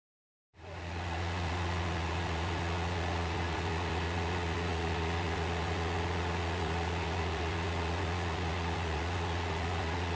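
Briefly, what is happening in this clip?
Cessna 172's four-cylinder piston engine and propeller droning steadily at cruise power, heard inside the cabin.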